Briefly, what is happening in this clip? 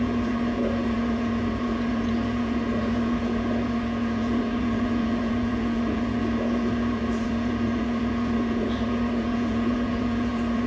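Egg incubator running, a steady low hum with a few fainter higher tones above it and no change throughout.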